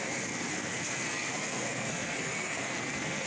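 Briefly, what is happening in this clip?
Steady, loud machinery noise around a large stator coil winding machine at work, an even rush with a constant high hiss.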